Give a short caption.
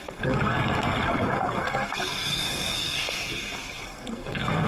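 Scuba diver breathing through a regulator underwater.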